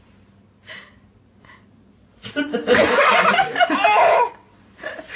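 A quiet stretch with a couple of faint short sounds, then a burst of hearty laughter about halfway through lasting around two seconds, and a shorter laugh near the end.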